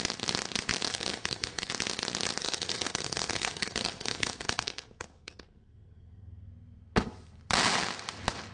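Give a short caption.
Brothers Fireworks 'Pure Fantasy' ground fountain crackling densely and rapidly.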